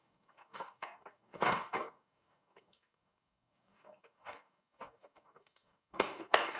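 Handling noises from a golf cart dash panel as an ATV key switch is pushed into the hole cut for it: scattered light knocks and rubs, a louder scrape about one and a half seconds in, and a quick cluster of sharp clicks and knocks near the end, the loudest moment.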